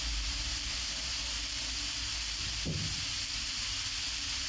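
Steady tape hiss of a Sony Walkman WM-FX1 playing a blank stretch of cassette where no next track follows, most likely the end of the recording on this side. One short knock about two and a half seconds in.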